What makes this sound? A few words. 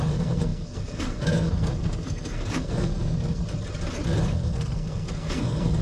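drain cleaning machine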